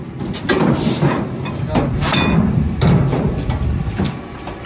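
Metal knocks and clangs on the welded steel-sheet lining of a truck's cargo bed as a metal pipe is worked against the side panel, with a sharp bang about two and a half seconds in and another loud strike and clatter near the end.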